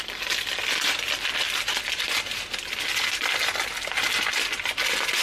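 Small paper-wrapped parcel being torn open and crumpled by hand: a continuous run of crinkling and tearing with many small crackles.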